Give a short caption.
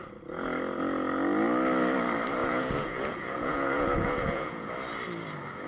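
Honda CRF250 four-stroke single-cylinder motocross engine at full race pace, its pitch climbing and dropping as the rider works the throttle and shifts.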